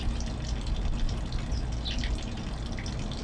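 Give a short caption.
Finches chirping in short, high calls scattered throughout, over a steady rushing noise like running water.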